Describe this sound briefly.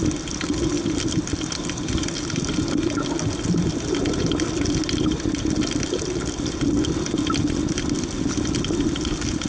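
Water heard through a camera that is under the sea: a steady, muffled wash that swells and fades.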